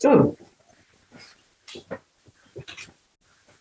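A dog whining briefly at the start, one short pitched cry falling in pitch, followed by a few faint light taps.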